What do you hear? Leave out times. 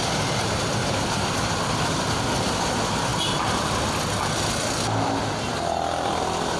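Steady road traffic, mostly motorcycles and cars going by, with one louder vehicle passing late on.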